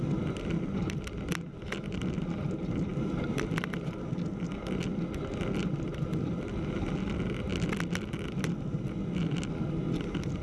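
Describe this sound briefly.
Bicycle's wide knobby front tyre rolling over crusty snow on lake ice: a steady low rumble with many small scattered clicks, heard through a bike-mounted camera.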